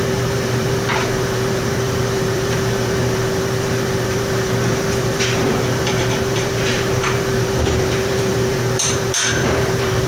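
Metal clicks and knocks from a square-tube bicycle frame jig being handled as its stabilizer bar is loosened and the tubes shifted: a few light clicks, a dull knock about seven and a half seconds in, then two sharp metallic clinks near the end. A steady hum runs underneath.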